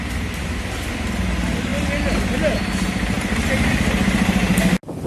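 A vehicle engine running steadily at one even pitch, growing louder, with people's voices around it. The sound breaks off abruptly near the end.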